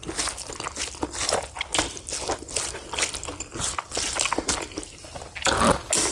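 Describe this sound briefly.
Close-miked chewing of a mouthful of rice and fried potato, heard as irregular clusters of short crunches.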